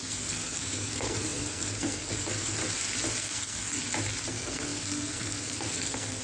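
Chopped onion sizzling in hot oil in a nonstick kadhai, stirred with a wooden spatula that scrapes and taps lightly against the pan.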